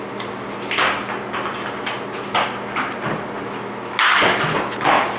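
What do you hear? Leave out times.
Swiffer mop head sliding and scraping across a hardwood floor in a series of short swishes while a cat grabs at it.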